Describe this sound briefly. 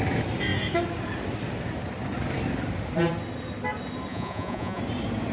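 Road traffic: a steady rumble of passing vehicles with short horn toots.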